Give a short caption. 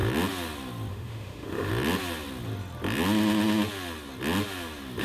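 Beta RR 350 Racing's single-cylinder four-stroke engine idling.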